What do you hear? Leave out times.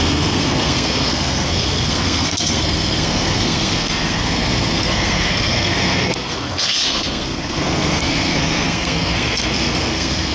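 Steady outdoor background noise with a low engine-like hum.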